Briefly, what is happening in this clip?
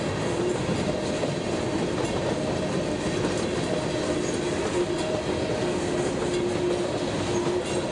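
Loaded or empty coal gondola cars of a long freight train rolling past, with a steady rumble and clatter of steel wheels on rail.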